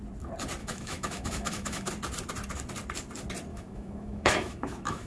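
Kitchen knife finely chopping coriander leaves on a wooden cutting board: quick, repeated taps of the blade on the board, with one louder knock about four and a half seconds in.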